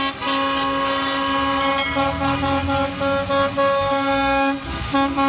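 School bus horn sounding in long held blasts, with a short break about five seconds in.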